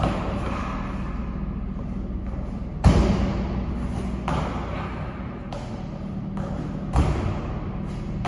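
Thuds of feet landing on a plyo box and the gym floor during box jumps: two heavy landings about four seconds apart, the first about three seconds in, with lighter thumps between them. A steady low hum runs underneath.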